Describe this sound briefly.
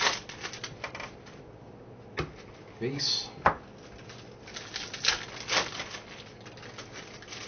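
A cardboard hobby box of trading cards being torn open and its foil card packs taken out and handled.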